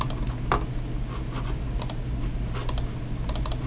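Computer mouse clicking: a handful of faint, irregularly spaced clicks over a steady low hum.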